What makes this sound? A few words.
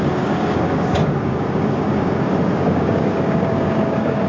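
track loader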